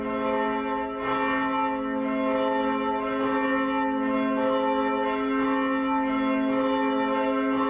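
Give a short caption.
Church bells ringing continuously, heard from inside the church.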